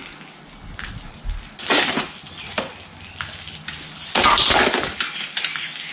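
Clicks and knocks of a pressure-washer hose and plastic fittings being handled, with a sharp knock about one and a half seconds in. About two-thirds through a foam cannon topples and clatters on wet concrete, the loudest sound.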